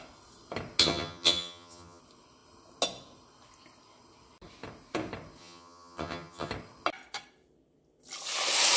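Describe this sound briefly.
A metal spoon scraping and stirring dry ground walnuts in a nonstick pot, in scattered strokes.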